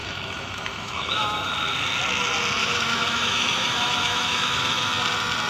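A sharp click, then about a second later a small electric water pump on a model tractor starts and runs steadily, pumping water through its pipe into a steel cup.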